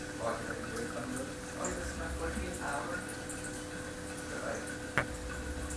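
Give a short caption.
Guinness Black Lager being poured from its glass bottle into a glass, with faint splashing and a few glassy clicks.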